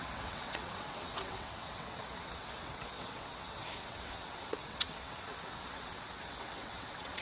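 A steady high-pitched chorus of insects, with a few faint clicks and one sharp click about five seconds in.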